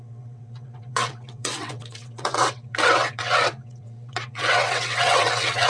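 A spoon stirring a thin sauce of carrot strips and onion in a metal wok, scraping and sloshing against the pan. It starts as a few separate strokes about half a second in, then turns into continuous stirring through the second half.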